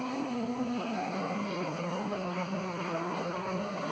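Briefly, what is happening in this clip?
A pack of dirt-track race cars racing around an oval, several engines running at once. Their pitch keeps rising and falling as the cars pass and go through the turns.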